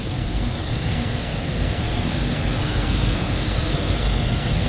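Iwata W-300 WB paint spray gun spraying metallic basecoat with the air set at 1.5: a steady rushing hiss of atomising air that starts abruptly as the trigger is pulled.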